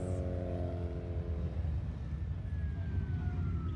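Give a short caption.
Large touring and cruiser motorcycles riding past in a line, one after another. Their engines make a steady deep rumble that swells as each bike goes by.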